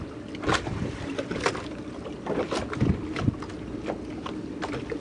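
Irregular knocks and thuds of a man moving about in a small composite dinghy tied alongside a boat, with water slapping at the hulls and a steady low hum underneath.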